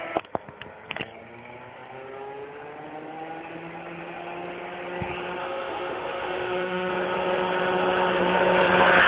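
Tuned scooter engine coming toward the listener under acceleration. Its note rises steadily in pitch and grows louder until the sound cuts off suddenly at the end. A few sharp clicks sound about half a second in.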